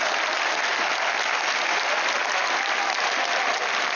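Large stadium crowd applauding: dense, steady clapping from the stands, with faint voices mixed in.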